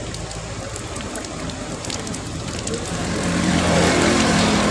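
Water gushing from a pipe outlet into a plastic bottle. The filling sound grows louder and its pitch rises steadily from about two and a half seconds in as the bottle fills up.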